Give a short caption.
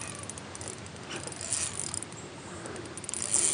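Fishing reel clicking rapidly in short runs while a hooked smallmouth bass is being fought on the line.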